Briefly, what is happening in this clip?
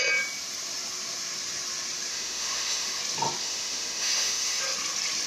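Spice masala of browned onion, ginger-garlic paste and ground spices sizzling in oil in a pot while being fried down with a little water.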